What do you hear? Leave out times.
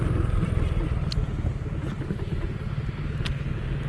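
Road traffic.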